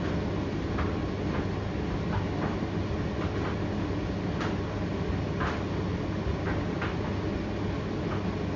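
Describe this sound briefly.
Indesit IDC8T3 condenser tumble dryer running mid-cycle: a steady hum and rumble of the motor and turning drum.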